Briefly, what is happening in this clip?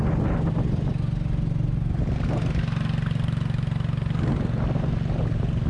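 Boat engine running steadily under way, a constant low drone.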